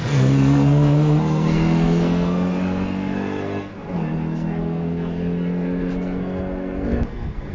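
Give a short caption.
Rally cars at speed on a sprint course, their engine notes climbing and dropping with each gear change.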